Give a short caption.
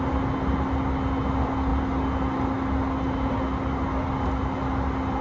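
E721-series electric train running at speed, heard from inside the carriage: steady rolling noise with a constant low hum.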